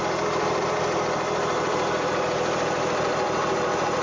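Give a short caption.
Husqvarna riding lawn mower's engine running steadily.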